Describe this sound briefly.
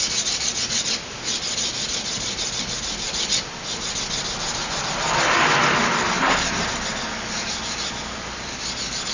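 Small Japanese carving knife (namazori kogatana) being sharpened on a wet natural waterstone: quick back-and-forth strokes of steel scraping on stone, in runs broken by short pauses.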